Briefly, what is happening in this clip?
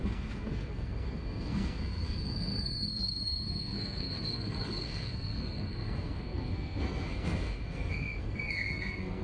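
A freight train of hopper cars rumbling and clattering past close alongside on the next track, heard from a moving passenger train. Steel wheels squeal high several times.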